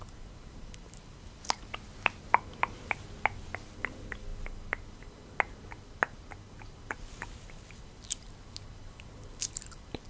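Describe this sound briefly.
Close-miked ASMR mouth sounds: wet tongue clicks and lip smacks, some in quick runs of several clicks in a row.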